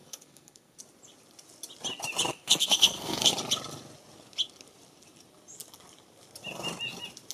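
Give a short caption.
Wing flutters of small songbirds, house finches and a white-crowned sparrow, landing at and leaving a hanging seed feeder, with a few faint chirps. There are three short bursts.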